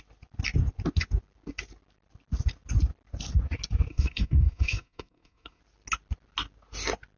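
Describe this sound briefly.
Close-miked chewing of hand-eaten rice and hilsa fish curry.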